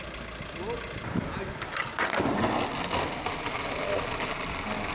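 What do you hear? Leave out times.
A skateboard striking asphalt in a few sharp knocks.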